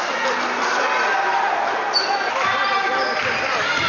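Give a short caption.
The live sound of a basketball game in a large gym: many overlapping voices of players and spectators, with a basketball being dribbled on the hardwood.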